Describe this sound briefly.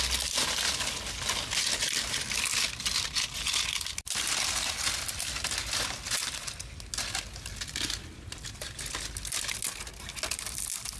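Dry leaves and twigs rustling and crackling as tinder is lit under a small pile of sticks and the fire catches, with many sharp snaps.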